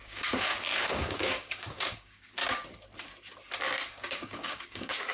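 Long latex modelling balloon rubbed and twisted by hand, the rubber squeaking and scraping in an irregular run of short strokes with brief pauses.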